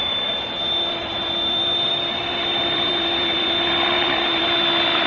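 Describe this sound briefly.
Trim X-500 electric radio-controlled helicopter running: a steady high motor whine with a lower rotor hum over the whoosh of the spinning blades.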